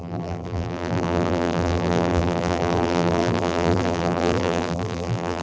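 Small waves washing up the sand and over the rocks at the shoreline: a steady hiss of surf that swells about half a second in and eases slightly near the end.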